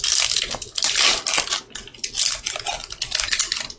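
Foil wrapper of a trading-card pack crinkling as it is torn open and pulled apart by hand, in four or five crackly bursts.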